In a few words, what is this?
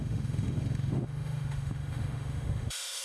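petrol engine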